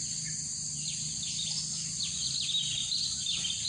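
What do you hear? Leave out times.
Rural outdoor ambience of insects buzzing steadily and small birds chirping.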